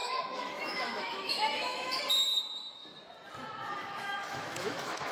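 The echoing sound of a youth basketball game in a gym: players and spectators talking and calling out, with a short, high whistle blast about two seconds in. After a brief lull, the chatter builds again.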